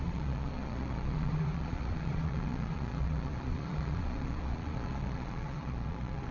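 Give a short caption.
Steady engine noise.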